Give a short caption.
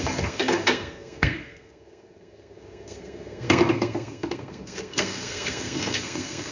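Scattered clanks and knocks as a car tyre on an alloy wheel is handled and set onto a tyre-changer machine.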